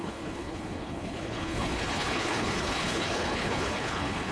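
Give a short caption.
Sea surf washing onto a sandy beach, with wind.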